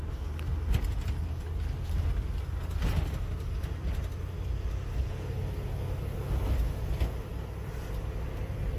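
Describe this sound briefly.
1986 Mercury Capri's engine and road noise heard inside the cabin while driving: a low, steady rumble.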